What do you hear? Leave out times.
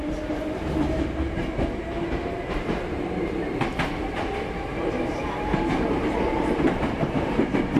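Hankyu 6300 series electric train heard from inside the car while running.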